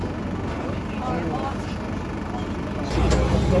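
A Bristol RELL6G bus's rear-mounted Gardner six-cylinder diesel heard from inside the saloon, a steady low rumble under passengers' chatter. About three seconds in the engine becomes clearly louder.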